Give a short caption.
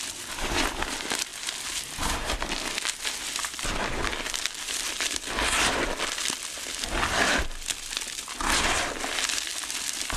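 Hands crushing and squeezing chunks of gym chalk in a bowl of chalk powder.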